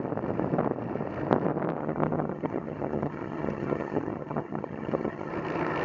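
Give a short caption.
Road bike riding in a group on tarmac: steady tyre and wind noise, with a few sharp clicks scattered through.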